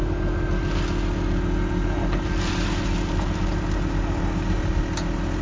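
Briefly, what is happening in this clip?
Tractor engine running steadily.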